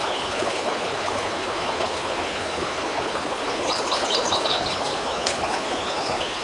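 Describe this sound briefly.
Fast-moving creek water rushing steadily.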